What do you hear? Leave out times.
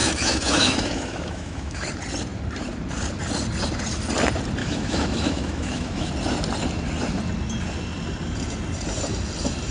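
Redcat Volcano EPX RC monster truck with a 3500KV brushless motor on 3S running over gravel: the motor and drivetrain whine rises and falls with the throttle, and the tyres crunch and scrape on the gravel.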